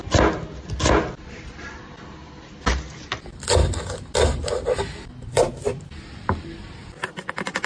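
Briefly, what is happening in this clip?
Kitchen knife slicing an onion on a wooden cutting board.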